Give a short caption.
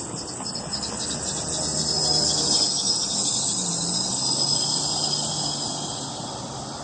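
Road traffic at a railroad grade crossing: cars and a pickup driving over the tracks.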